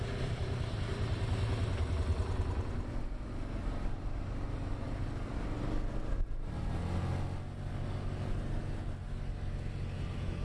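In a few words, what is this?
UTV engine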